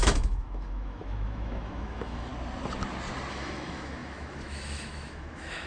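Steady low outdoor rumble with faint hiss above it. A single loud knock comes right at the start.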